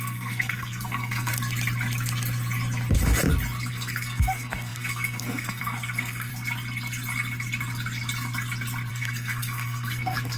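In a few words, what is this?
aquarium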